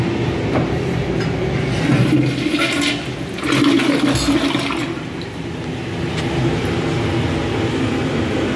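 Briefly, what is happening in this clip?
American Standard two-piece toilet flushing, with water rushing and refilling steadily.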